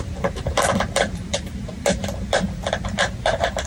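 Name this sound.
screwdriver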